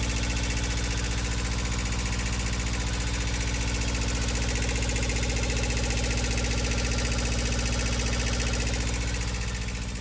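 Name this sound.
boat engine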